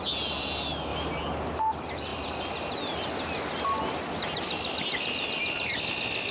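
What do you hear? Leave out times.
A chorus of songbirds singing, many repeated trilled phrases overlapping one another.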